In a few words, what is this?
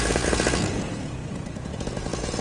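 paramotor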